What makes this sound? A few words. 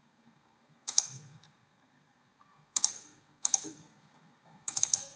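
computer keyboard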